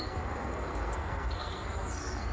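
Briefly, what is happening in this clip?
Small garden birds chirping in short, scattered high calls, busiest through the first two-thirds and sparser later, over a steady low background rumble.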